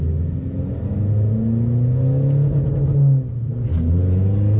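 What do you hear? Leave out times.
Pickup's common-rail diesel engine heard from inside the cab, pulling hard under acceleration.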